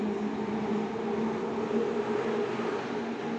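Passenger train hauled by an EP07 electric locomotive running by: a steady rumble with a low hum.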